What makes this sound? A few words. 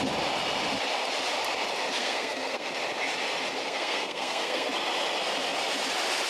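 freight train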